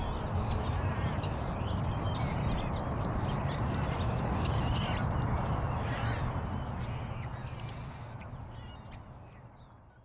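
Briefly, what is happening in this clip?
A flock of birds calling, many short calls over a dense outdoor rumble.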